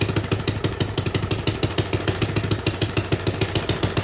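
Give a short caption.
Homemade single-cylinder engine running steadily, with an even, rapid firing beat that holds the same speed throughout.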